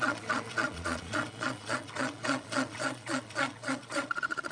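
Metal lathe cutting a turned workpiece, with a rhythmic pulse about three times a second over the machine's steady hum. About four seconds in, the sound switches to a faster, higher pattern where the footage is sped up four times.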